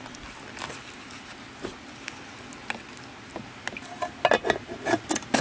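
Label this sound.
cookware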